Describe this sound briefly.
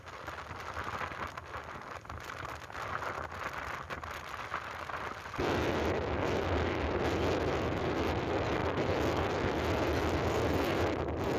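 Wind rushing over the microphone of a moving motorbike, with the bike's engine and road noise beneath.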